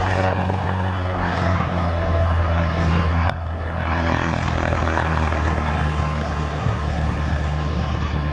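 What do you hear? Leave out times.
Piston engines of light single-engine propeller planes, a Piper Cherokee Warrior and a Mooney 201, running at low taxi power with a steady propeller drone.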